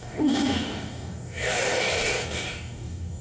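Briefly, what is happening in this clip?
A man breathing hard through a barbell lift.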